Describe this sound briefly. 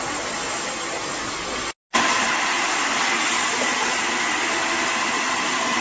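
Electric motors and circular saws of an aerated-concrete cutting line running steadily through a gas-concrete block: a dense, hissing cutting noise with a constant whine.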